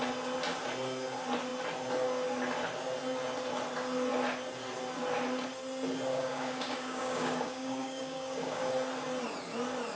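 Electric immersion (stick) blender running steadily in a saucepan, puréeing cooked onions and celery in their water. The motor hum drops away and stops near the end.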